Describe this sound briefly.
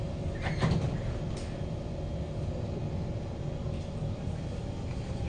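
Interior of a Kawasaki Heavy Industries C151 metro car.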